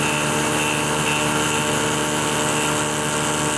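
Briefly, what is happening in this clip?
Vertical milling machine running steadily as a small 0.094-inch end mill climb-mills the back side of a narrow slot.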